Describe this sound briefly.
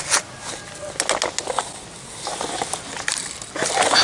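A plastic toy excavator bucket, worked by hand, scrapes and scoops sand and tips it into a plastic toy dump truck's bed. The sound comes as several bursts of small clicks and sand pattering.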